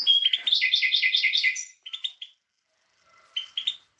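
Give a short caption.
Caged finches singing.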